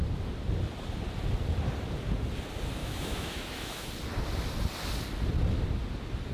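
Strong wind rumbling on the microphone over rough surf. About two and a half seconds in, a wave breaks close by and its spray hisses for about two seconds.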